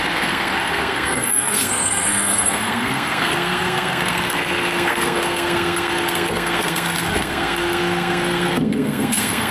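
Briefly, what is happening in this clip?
Freightliner recycling truck's engine running as the truck drives slowly past and pulls up, its pitch rising and falling as it moves off and slows.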